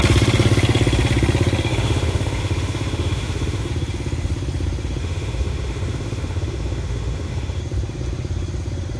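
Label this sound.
vehicle engine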